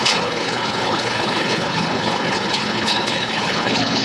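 Film projector running, a steady mechanical whir with a low hum, and a short click about a quarter second in.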